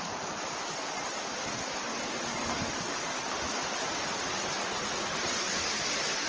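Heavy rain falling, a steady hiss with no breaks.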